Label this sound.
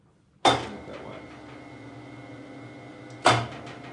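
rebar bender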